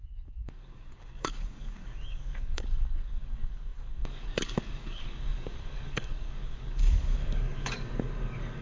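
Several sharp pops of a softball striking gloves and bat, about one every second and a half, over a steady rumble of wind on the microphone.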